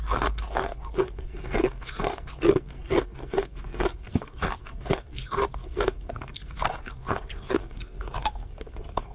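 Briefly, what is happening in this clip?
Hard ice cubes bitten and crunched between the teeth, close-miked on a clip-on lapel microphone.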